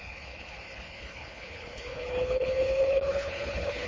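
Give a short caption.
Croatian Railways low-floor electric multiple unit accelerating past, its traction motors giving a whine that climbs steadily in pitch.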